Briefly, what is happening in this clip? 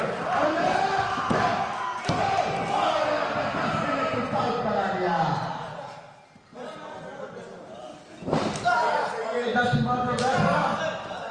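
Wrestlers' bodies slamming onto the canvas of a wrestling ring several times.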